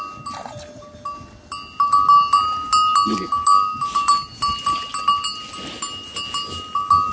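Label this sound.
goat bell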